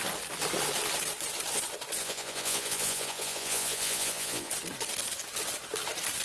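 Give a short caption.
Loose, unsorted coins (pennies, nickels, dimes and quarters) pouring from a bottle into a plastic quart container: a continuous jingling clatter of coins landing on coins, with a few short pauses.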